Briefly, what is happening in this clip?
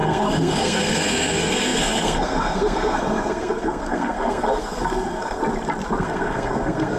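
Scuba regulator breathing and exhaled bubbles heard underwater.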